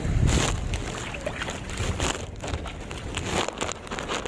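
Shallow muddy water sloshing and splashing in irregular bursts as people wade through it and grope in the mud by hand, loudest just at the start.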